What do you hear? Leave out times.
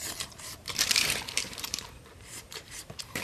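Boiled snails being eaten by hand: scattered clicks and crunches of the snail shells being handled and picked at, with a few short louder noisy bursts spread through.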